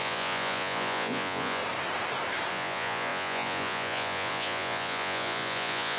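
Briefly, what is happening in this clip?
Steady rain falling on a wet road, an even hiss.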